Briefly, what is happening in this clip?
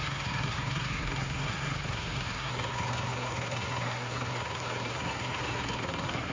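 An engine running steadily at an even speed, its tone changing abruptly a few times.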